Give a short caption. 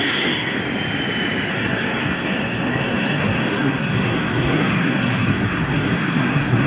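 F/A-18C Hornet jet engines running.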